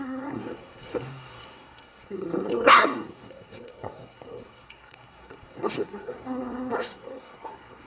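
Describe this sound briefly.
Hungarian vizsla puppies play-fighting, with low growls and short barks.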